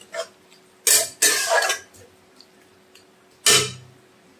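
A metal spatula scraping and knocking against a steel kadai of prawn curry: two quick strokes a little after half a second in, then one sharp clank with a short ring near the end.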